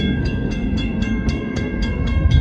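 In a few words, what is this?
freight train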